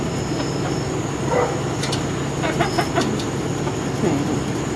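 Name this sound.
chicken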